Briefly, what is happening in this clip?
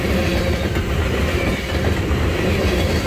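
Freight train tank cars rolling past close by: a steady, loud rumble of steel wheels on the rails, with scattered clicks from the wheels.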